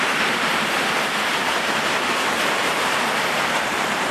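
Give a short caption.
Freight wagons of a long train rolling past.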